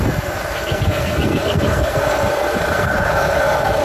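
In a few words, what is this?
vehicle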